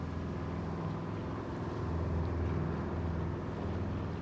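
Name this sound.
boat engine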